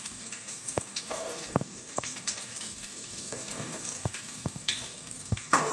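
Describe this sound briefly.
Hot oil sizzling and crackling as breadcrumb-coated potato rolls fry, with frequent sharp clicks and pops throughout.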